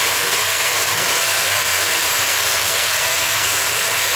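Chopped onion and soaked dried mushrooms sizzling steadily in lard and meat drippings in a frying pan.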